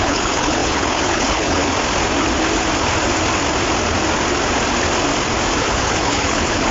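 Shallow stream water flowing: a steady, even hiss of running water.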